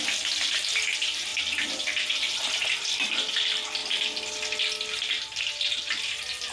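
Hot oil sizzling and crackling steadily in a kadai as battered paneer pakoras finish deep-frying, with a slotted spoon stirring through the oil.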